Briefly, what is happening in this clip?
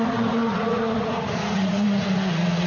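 Mini stock race cars' four-cylinder engines running hard around the oval.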